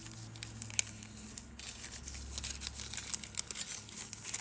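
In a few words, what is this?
plastic bag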